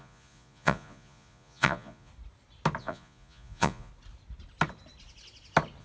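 Hammer blows on wood in a steady rhythm, about one strike a second, seven in all.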